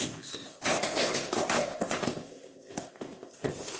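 Slime and plastic tubs being handled and cleared off a wooden table: a rapid, irregular run of clicks, taps and squelchy pops.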